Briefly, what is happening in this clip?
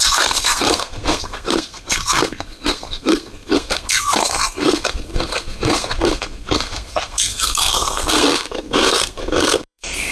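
Crushed ice being bitten and chewed close to the microphone: a fast, unbroken run of sharp crunches.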